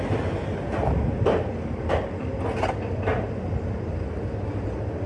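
A steel shovel scraping and tipping black moulding sand into a steel mould flask, five or so short scrapes about half a second apart, over a steady workshop rumble.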